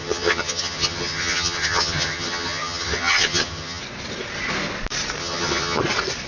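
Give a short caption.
Hands squeezing and crumbling soft lumps of white powder, with soft crunches and the patter of powder falling back into a bowl.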